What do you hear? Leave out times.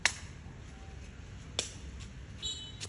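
A Khmer shuttlecock being kicked back and forth between players.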